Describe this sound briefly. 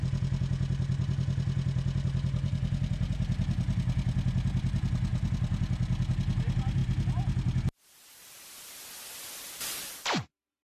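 Polaris RZR 1000 side-by-side's engine idling steadily.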